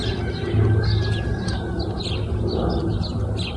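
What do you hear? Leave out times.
Many small birds chirping together, a dense, steady chatter of short high chirps, with a few brief whistled notes now and then over a low steady rumble.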